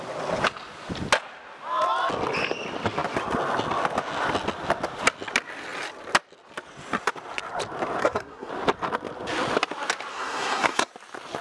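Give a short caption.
Skateboard wheels rolling on concrete and paving, broken again and again by sharp clacks of the board popping, landing and striking the ground.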